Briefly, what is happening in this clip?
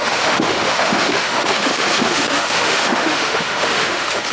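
Water splashing and sloshing as a horse thrashes through a shallow creek, with many small irregular splashes.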